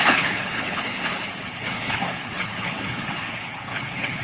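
Pakistan Railways passenger train's coaches clattering past on the rails, with a few sharp wheel clicks at the start. The sound then fades steadily as the last coach moves away.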